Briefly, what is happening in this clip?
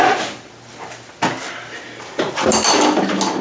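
Scattered metallic clinks and clicks of a wrench on the cross-feed screw housing of a South Bend 13-inch lathe's cross slide as it is tightened down.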